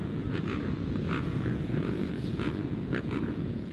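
A pack of 250-class motocross bikes running together on the starting line, a dense steady blur of engines with repeated revs surging through it. It fades out at the end.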